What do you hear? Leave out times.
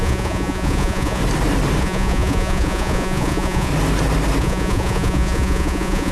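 A Jeep driving slowly through a rock tunnel, heard from inside the cab: a steady low rumble of engine and tyres that swells a little now and then.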